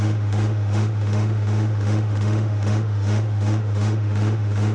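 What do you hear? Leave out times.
Pro stock pulling tractor's diesel engine idling.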